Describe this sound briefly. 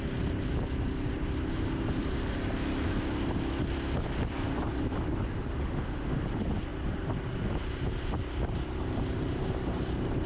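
Honda Super Cub C125's 125 cc single-cylinder four-stroke engine and exhaust running on the move, its pitch shifting a little with the throttle, under steady wind rushing over the microphone.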